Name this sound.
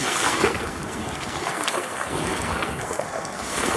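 waves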